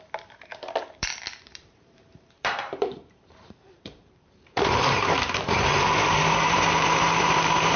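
A few ice cubes knock and clink into the stainless-steel jar of an electric mixer grinder and the lid is fitted. About five seconds in, the mixer grinder starts abruptly and runs steadily with a high whine, blending the ice with tender coconut and milk into a milkshake.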